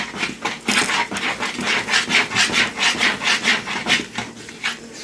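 Thick jatobá-and-wheat-flour cake batter being stirred in a plastic bowl, making rhythmic scraping strokes about four times a second. The stirring starts about half a second in and fades near the end.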